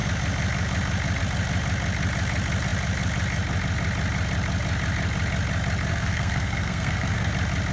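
GM 6.5-litre V8 diesel idling steadily, fitted with a newly installed BorgWarner S300 turbocharger, started up so the new install can be checked for leaks.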